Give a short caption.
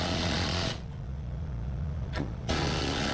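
Carbon arc gouging on a skid steer axle tube.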